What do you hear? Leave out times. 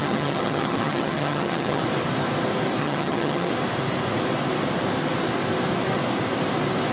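Steady fan-like hiss and hum of room and equipment ventilation, even throughout.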